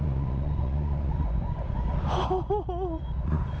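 Yamaha MT-07's 689 cc parallel-twin engine running with a steady low rumble as the bike slows in traffic.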